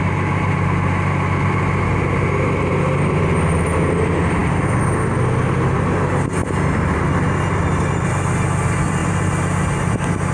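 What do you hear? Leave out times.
Diesel engine of a New Flyer transit bus idling steadily close by, a continuous low hum.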